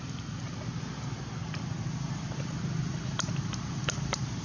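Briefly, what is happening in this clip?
A steady low mechanical hum, like a motor running, under scattered sharp clicks and crackles.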